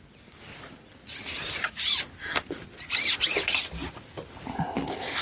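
Carbon fishing pole sliding and rubbing over a pole rest, in a series of short scraping strokes starting about a second in.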